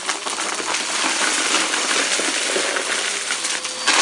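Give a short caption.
Upright vacuum cleaner running as it is pushed over cardboard, sucking up small hard debris, which clatters and clinks up through the machine.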